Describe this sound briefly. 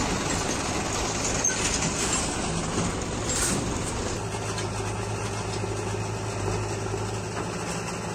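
JCB 3DX backhoe loader's diesel engine running steadily under load while the backhoe digs and dumps soil, its note shifting several times as the hydraulics work. A few short sharp knocks from the bucket and arm stand out over the engine.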